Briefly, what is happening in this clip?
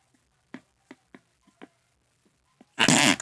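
Flarp noise putty being squished and pressed into its plastic tub, giving short squelching, fart-like noises at uneven intervals.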